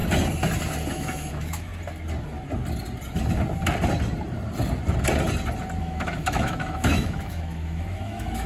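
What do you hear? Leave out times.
Natural-gas front-loader garbage truck with an automated carry-can arm emptying recycling carts. The engine and hydraulics run while the arm lifts and tips the carts, with repeated clanks and the clatter of recyclables dropping into the can.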